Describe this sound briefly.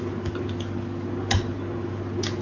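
A few faint, sharp clicks.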